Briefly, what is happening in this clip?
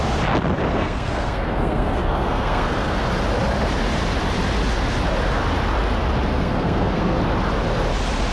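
Loud, steady wind rush buffeting the camera microphone as a speedflying wing flies fast and low down a mountain gully: the noise of the airflow at flight speed.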